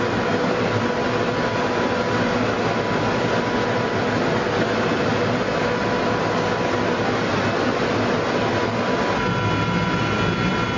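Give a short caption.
Steady mechanical drone of machinery running.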